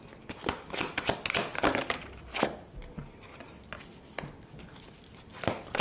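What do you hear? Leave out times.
A deck of oracle cards being shuffled by hand: several bursts of quick card snaps and flicks, with single clicks in between.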